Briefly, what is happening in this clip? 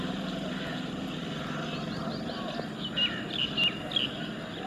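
A steady engine hum runs throughout.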